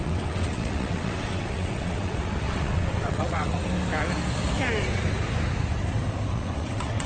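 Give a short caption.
Road traffic: a steady low rumble of passing vehicles.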